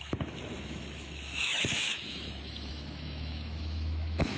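Firework rocket launching with a short hiss about one and a half seconds in, then a single sharp bang near the end as it bursts overhead, over a steady low rumble.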